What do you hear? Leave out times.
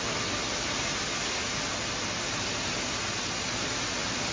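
Steady, even rushing noise of stone flour mill plant machinery running, with a faint steady whine that fades in and out.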